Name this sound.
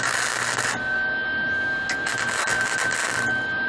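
MIG welder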